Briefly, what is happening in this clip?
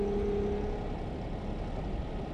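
Mahindra diesel tractor engine working under load as its rear three-point bucket is backed into a dirt pile and lifted.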